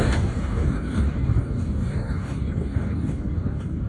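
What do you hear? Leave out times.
Blast wave of the 2020 Beirut port ammonium-nitrate explosion striking the phone: a loud, deep rumbling roar buffeting the microphone, slowly dying away.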